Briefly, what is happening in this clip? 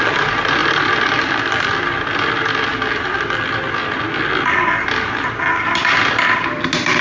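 Roulette ball rolling around the wheel's track, a steady rolling sound that slowly fades as the ball slows.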